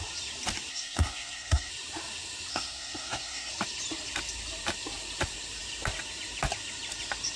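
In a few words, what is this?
knocks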